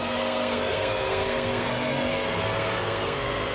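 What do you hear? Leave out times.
Truck engine held at high revs with a steady drone whose pitch sags slightly, typical of a truck pulling under load in a tug-of-war.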